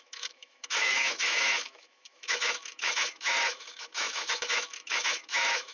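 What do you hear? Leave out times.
Nuts and washers being tightened along steel M12 threaded rod with a wrench.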